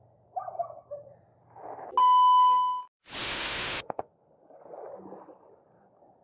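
A loud beep, about a second long and fading out, followed by a short burst of steady hiss that cuts off abruptly and a click, with faint handling noises before and after.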